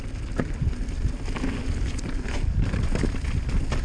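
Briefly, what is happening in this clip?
Mountain bike riding fast down dirt singletrack: wind buffets the action camera's microphone in a heavy, steady rumble, while tyres roll over dirt and leaf litter and the bike gives off frequent sharp clicks and rattles over the bumps.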